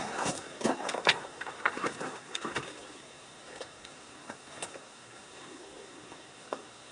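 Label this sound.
handling noise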